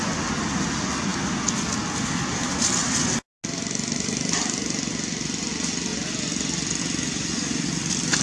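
Steady rumbling background noise, heaviest in the low end, that drops out completely for a moment about three seconds in.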